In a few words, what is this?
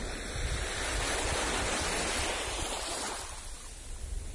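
waves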